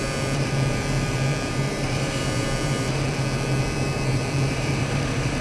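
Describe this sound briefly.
Steady electrical buzz over a low hum.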